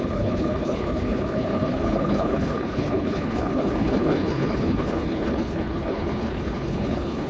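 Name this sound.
train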